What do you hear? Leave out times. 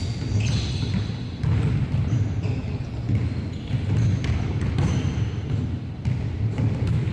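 Basketballs bouncing on a hardwood gym floor during a pickup game, in irregular dribbles, with short high squeaks of sneakers scattered throughout.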